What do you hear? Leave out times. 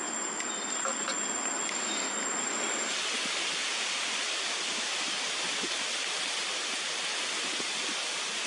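Steady high-pitched insect buzzing, with a few soft clicks.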